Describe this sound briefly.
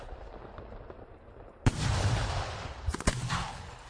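Aerial firework shells (Italian 'bombe') launched one after another from ground mortars and bursting overhead.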